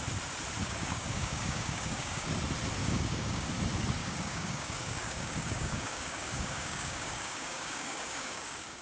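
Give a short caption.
Steady rushing hiss of water pouring from a culvert outfall into a canal.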